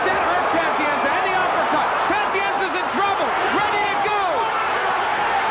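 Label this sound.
crowd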